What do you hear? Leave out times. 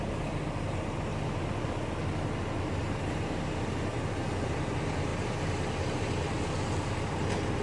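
Scania P410 truck's diesel engine idling steadily at about 600 rpm, heard from inside the cab.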